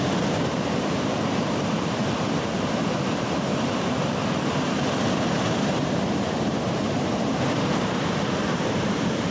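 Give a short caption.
Ocean surf breaking and washing.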